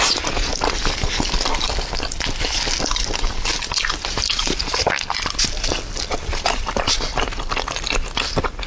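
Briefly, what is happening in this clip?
A person chewing and biting a braised pork trotter close to the microphone, with a steady run of sharp clicks and wet smacking mouth sounds.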